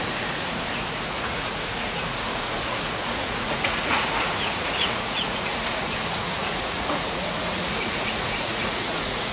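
Steady, even hiss of outdoor ambience heard high up on an open balcony, with a few faint short chirps about halfway through.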